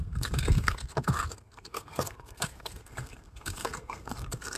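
Water buffaloes walking on dry dirt and straw: irregular soft crunches and taps of hooves, with a low rumble in the first second.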